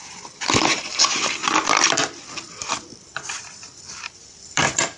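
Small retail packaging being opened and handled, crinkling and crackling in several quick bursts, with fainter rustling after. Near the end come two sharp clicks a moment apart.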